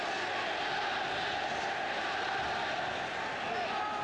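Large football stadium crowd, a steady mass of voices with chanting.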